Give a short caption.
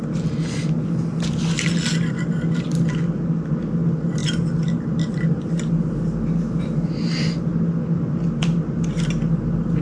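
Scattered small clicks and scrapes of a precision screwdriver working the standoff screws of a GEPRC CineLog 35 FPV drone's frame, and of the frame and small parts being handled, over a steady low hum.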